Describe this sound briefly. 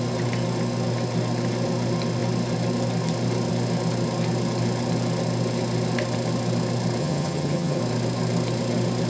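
Small belt-driven metal lathe running under its electric motor: a steady hum with several steady tones, starting right at the outset. A reamer in the tailstock is fed by hand into the bore of a keyless drill chuck part, with a few faint ticks along the way.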